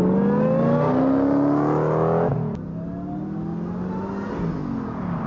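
Lexus GS sedan's engine accelerating hard, its pitch climbing, then dropping sharply about two and a half seconds in at an upshift before pulling up again.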